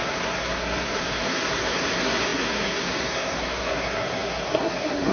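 Handheld hair dryer blowing steadily while drying a long-haired cat's fur, with a thin steady whine over the rush of air.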